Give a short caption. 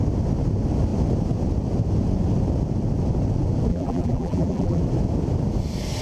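Car at highway speed heard from inside the cabin, with heavy wind and road rush.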